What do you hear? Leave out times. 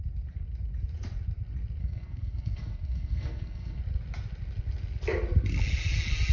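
Bicycle rear wheel spinning with a low rumble and a few faint clicks.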